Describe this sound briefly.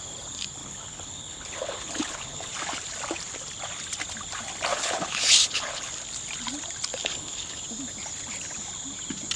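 Shallow muddy water splashing and sloshing as hands sweep and grope along the bottom.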